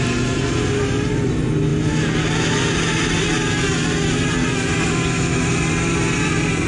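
Small quadcopter drone (DJI Spark) hovering, its motors and propellers buzzing steadily with several slightly wavering pitches over a low hum.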